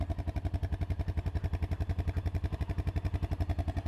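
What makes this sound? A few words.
motorcycle engine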